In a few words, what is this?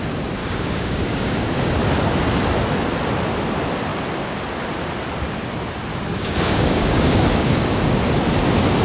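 ocean waves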